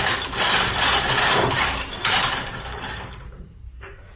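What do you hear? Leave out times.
1890s Boynton & Plummer metal shaper turned by hand at its flywheel, running through its cycle with a dense mechanical clatter of gears and linkage.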